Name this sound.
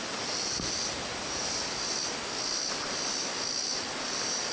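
insect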